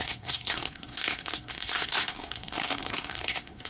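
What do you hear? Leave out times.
A trading-card pack wrapper being torn open at its crimped top edge and crinkled in the hands.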